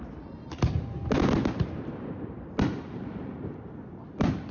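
Aerial fireworks shells bursting: a sharp bang about a second in, then a quick cluster of crackling reports, another bang near three seconds and two more close together near the end.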